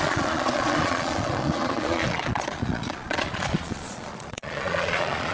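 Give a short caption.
Skateboard wheels rolling on concrete, with occasional sharp clacks of the board striking the ground.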